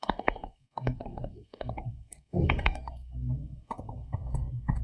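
Irregular light clicks and taps of a stylus writing on a tablet screen, over soft handling noise.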